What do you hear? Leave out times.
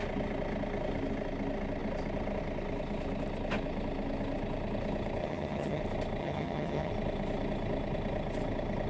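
Mercedes-Benz Citaro facelift city bus's engine idling steadily while the bus stands still.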